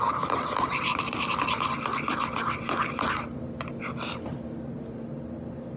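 Metal spoon stirring a thick soap slime mixture in a bowl, scraping and clicking against the sides for about four seconds, then a few light taps before it stops.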